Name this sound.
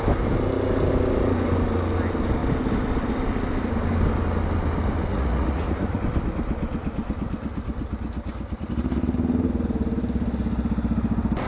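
motorcycle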